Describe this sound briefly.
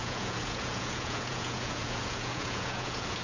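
Steady rain falling onto shallow water, an even, unbroken hiss of drops hitting the surface.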